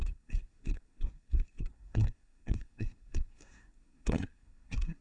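A coughing fit: a long run of short, hard coughs, two to three a second, pausing briefly about three and a half seconds in before a few more.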